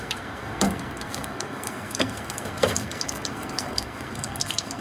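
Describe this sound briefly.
Ghee melting in a hot pan, giving faint scattered crackles and tiny pops that grow more frequent as it heats.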